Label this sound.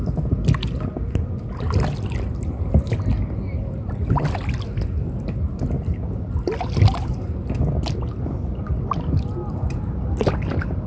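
oars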